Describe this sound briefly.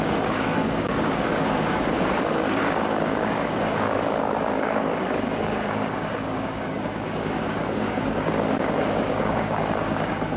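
Firefighting helicopters, a Bell Huey-type and a Eurocopter Dauphin, hovering low while filling through a snorkel hose dipped in a pond: steady rotor and turbine noise.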